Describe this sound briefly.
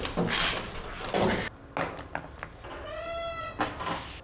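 Several rustling, breathy noises.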